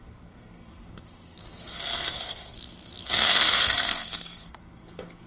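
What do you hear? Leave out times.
Power drill spinning a bicycle's rear wheel by its axle.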